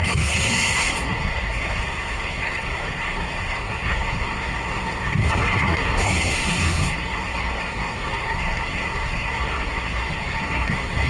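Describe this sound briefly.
Water gurgling.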